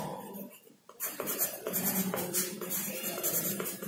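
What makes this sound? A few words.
pencil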